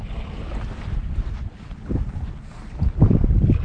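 Gusty wind buffeting the camera microphone, with the wash of choppy water behind it.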